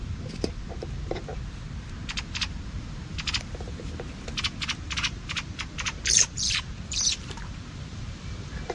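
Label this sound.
rustling grass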